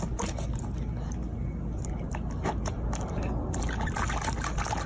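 Puppy splashing and lapping at water in a small plastic tub, with scattered clicks and splashes.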